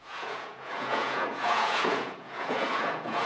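Hand plane taking shavings off the edge of a wooden board: about five strokes in a row, each under a second.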